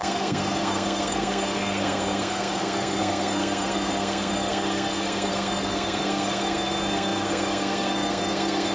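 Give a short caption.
A steady hum holding several fixed tones.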